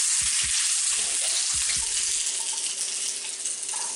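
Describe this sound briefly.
Frozen veggie burger patty hitting a hot pan: a loud sizzle that starts abruptly and slowly dies down, with a few light spatula knocks early on.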